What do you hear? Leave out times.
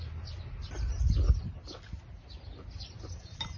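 Birds chirping repeatedly in short high calls.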